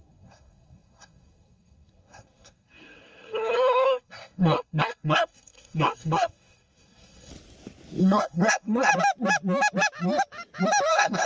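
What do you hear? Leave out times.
Hand-blown Canada goose calls.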